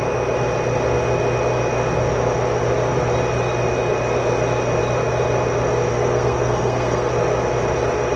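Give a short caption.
Steady hum and whir inside a stopped 105 series electric train car, its onboard equipment running while the train stands at the platform, with a thin high whine over a low hum.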